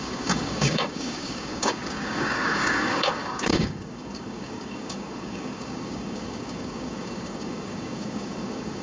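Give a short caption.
Clicks and clatter of someone getting out of a car.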